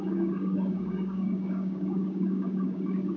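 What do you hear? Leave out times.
Steady low hum with faint background noise, unchanging throughout.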